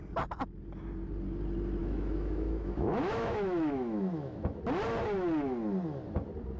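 Kawasaki ZX-10R's inline-four engine blipped twice, each rev climbing quickly and then falling away over about a second and a half. A sharp pop comes as each rev dies.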